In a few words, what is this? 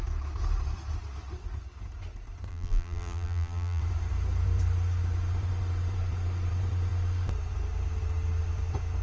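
tractor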